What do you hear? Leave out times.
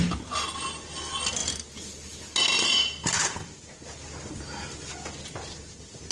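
Metal hand tools clinking and clanking, a breaker bar with a hex-bit socket worked at the drain and filler plugs of a rear differential.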